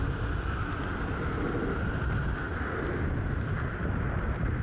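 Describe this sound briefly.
Wind rushing over the microphone and tyre noise from a Dualtron electric scooter ridden fast around a rubber running track. The rushing swells and eases, and a thin high whine cuts in and out several times.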